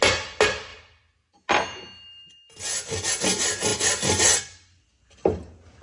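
Slag chipper striking the slag off a 7018 stick weld bead: three sharp knocks about three a second, then a single knock with a brief ring about one and a half seconds in. Then a wire brush scrubs the cleaned bead for about two seconds, followed by a couple of knocks near the end.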